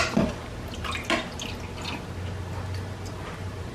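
Metal tongs clicking against a pressure cooker's inner pot as a piece of cooked oxtail is lifted out and set on a plate. There are three sharp clicks in the first second and a half, then a few fainter ones.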